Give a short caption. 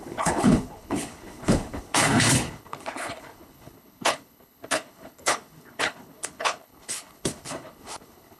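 Hard plastic parts of a tiered plastic shoe rack knocking and clicking as it is handled and set in place.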